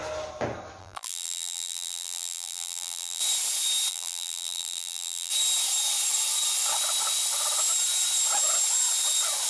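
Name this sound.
router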